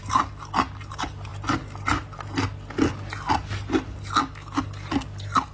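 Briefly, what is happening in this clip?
Chunks of hard ice being bitten and chewed, a close, irregular stream of sharp crunches and cracks over a steady low hum.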